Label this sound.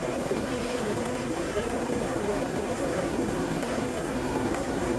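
train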